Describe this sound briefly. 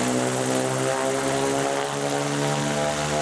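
Rolls-Royce ionBird ground-test rig's electric motor spinning its propeller: a steady droning hum made of many even tones that holds its pitch.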